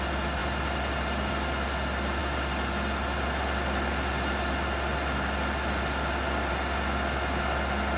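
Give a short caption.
Kubota DC-105X combine harvester's diesel engine running steadily while its unloading auger discharges rice into sacks.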